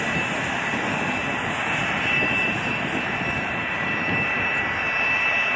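Jet airliner engines running steadily: a broad rumble with a thin high whine held on top.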